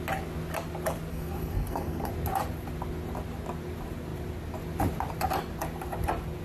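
Steel wrench clicking and clinking against a lawnmower's wheel nut as the nut is worked loose, in three irregular clusters of sharp metal clicks.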